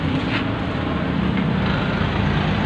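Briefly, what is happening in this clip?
Steady street traffic noise: a continuous rumble of passing vehicles, with nothing standing out above it.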